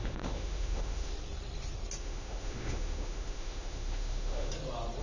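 Garjalu pastries deep-frying in hot oil in a metal kadai, a steady sizzle, with a few sharp clinks of the wire-mesh skimmer against the pan, the loudest about half a second in.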